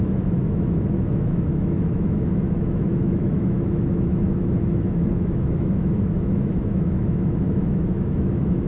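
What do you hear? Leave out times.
Steady, unchanging low drone inside the cabin of a Boeing 787-9 airliner: jet engine and air noise with a faint steady hum.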